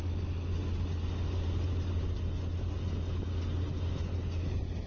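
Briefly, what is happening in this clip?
Tractor and combine harvester diesel engines running steadily with a deep drone.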